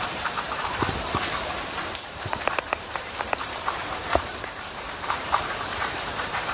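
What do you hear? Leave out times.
Steady rain falling, with scattered drops tapping irregularly on hard surfaces.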